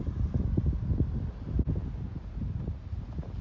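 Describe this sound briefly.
Loud rumbling with irregular thumps and crackles from wind and handling on a phone's microphone held close to a padded jacket.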